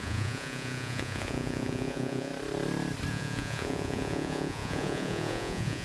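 Kawasaki Ninja 300 parallel-twin engine running through an aftermarket exhaust while riding, the revs rising and falling several times. Small pops come from the exhaust.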